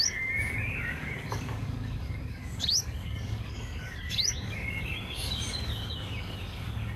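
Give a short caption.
Several small songbirds chirping and twittering, with a few louder sharp chirps standing out, over a steady low background rumble.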